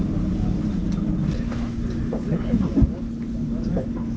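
Boat's outboard motor idling steadily, a low hum with a few steady tones, and a single knock about three seconds in.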